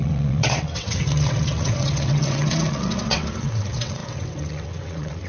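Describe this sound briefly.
Hot water and boiled macaroni poured from a steel pot through a steel colander into a stainless steel sink: a steady splashing stream as the pasta is drained.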